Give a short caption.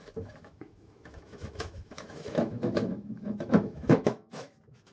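A thermal till roll being handled and fed into a cash register's printer.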